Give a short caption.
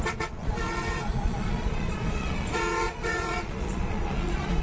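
Bus horn giving several short toots over the steady drone of the bus's engine and road noise inside the cab.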